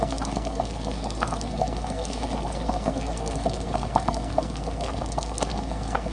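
Thick curry simmering on low heat, its bubbles popping irregularly, with a single knock near the end.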